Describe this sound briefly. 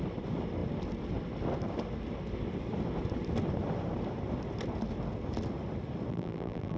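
Wind rushing over the microphone of a camera on a road bike descending at about 30 mph, a loud steady roar.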